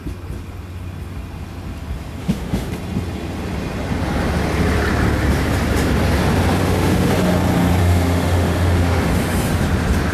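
Taiwan Railways DR3000 diesel multiple unit pulling into a station, its diesel engines droning and its wheels running on the rails. It grows louder over the first half as the cars come alongside and then holds steady, with a couple of sharp clicks about two and a half seconds in.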